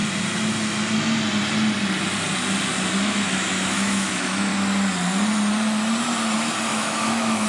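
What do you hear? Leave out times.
Turbocharged diesel engine of a Case IH light pro stock pulling tractor running flat out under heavy load as it drags a weight-transfer sled, its note wavering a little through the pull.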